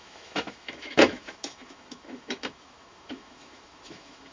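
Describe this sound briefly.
Handling noises of a plastic roof-vent trim frame being fitted back into a van ceiling.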